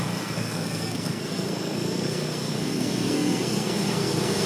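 Steady outdoor background rumble, low and even, with a thin high steady whine above it.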